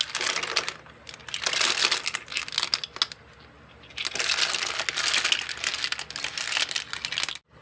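Ark clams (sò lông) tipped from a plastic colander into a metal pot of boiling water, their shells clattering and rattling against each other and the pot in three long bursts with sharp clicks between. The sound cuts off suddenly near the end.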